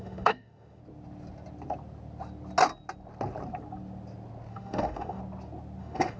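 A boat's motor runs steadily with a low hum. Several sharp knocks and clatters of gear being handled on the boat cut across it, the loudest about two and a half seconds in as the landing net is taken up.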